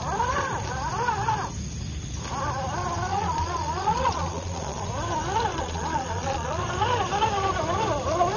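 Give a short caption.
The RC crawler's electric motor and drivetrain whine as it crawls over wet rocks, the pitch rising and falling with the throttle.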